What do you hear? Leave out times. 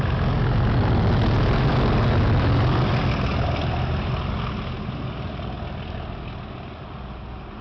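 Two Class 37 diesel locomotives with English Electric V12 engines working hard under power, a heavy diesel thrash.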